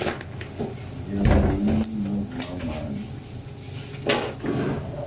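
Knocks and clatter of work at a butcher's bandsaw station, with one heavy thud about a second in, over a steady low hum.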